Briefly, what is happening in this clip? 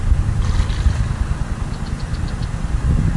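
Wind buffeting the camera's microphone: a low, uneven rumble.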